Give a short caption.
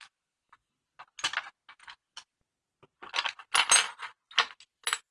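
Metal clicks and clinks of a tool tray, screwdrivers and a brass padlock being handled and set down.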